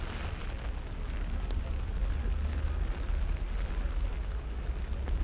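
Wind buffeting the microphone in a steady, fluttering low rumble, over the even hiss of a rain-soaked cobbled street.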